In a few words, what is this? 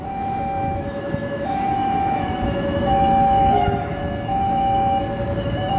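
locomotive horn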